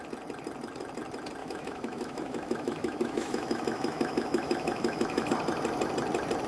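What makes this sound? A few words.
Stirling engine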